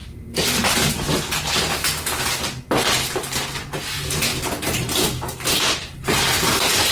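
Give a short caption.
Plastic wrapping on a cardboard appliance box crinkling and crackling as it is cut open with scissors and pulled off.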